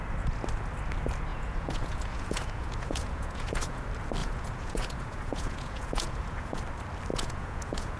kroki-meskie-asfalt-park-lesny
[pl] Wczesna wiosna, kroki w męskim obuwiu na ulicy asfaltowej w lesie. Na końcu przejście na drogę gruntową
V4V
[eng] Early spring, steps in men's shoes on an asphalt street in the forest. At the end, a transition to a dirt road
V4V rulez
footsteps, ground, kroki, steps, walk, walking, walks